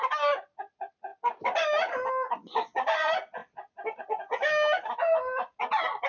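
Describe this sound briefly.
A flock of backyard chickens calling loudly, one call after another, hens clucking and cackling and roosters crowing.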